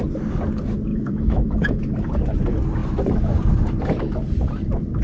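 Steady low rumble of wind on the microphone and water against a fishing boat's hull, with a few light clicks and knocks.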